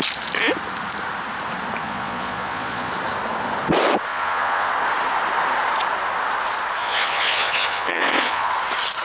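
Alpacas right up against the microphone: several short, noisy bursts close to it, the loudest about four seconds in, over a steady outdoor background hiss.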